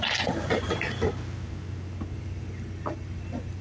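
Soft rustling and a few clicks in the first second or so, then quiet room tone with a faint steady low hum and a couple of isolated soft clicks.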